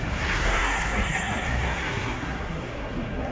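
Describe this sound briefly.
Road traffic: low engine rumble of street vehicles.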